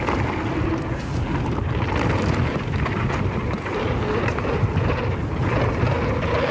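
Wind rushing over the microphone, with a mountain bike's tyres rolling fast over hard-packed dirt and gravel. Faint clicks and rattles come from the bike as it runs over the rough surface.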